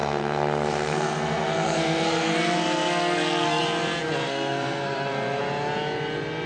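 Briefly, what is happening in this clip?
Racing motorcycle engines running at high revs as bikes lap the track, with several engines overlapping. The pitch rises and falls as they accelerate and back off.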